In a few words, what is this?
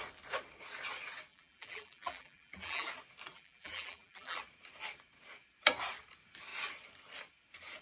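spatula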